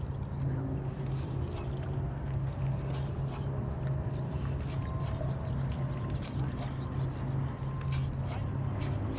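A boat motor running at a steady low hum, with faint scattered ticks over it.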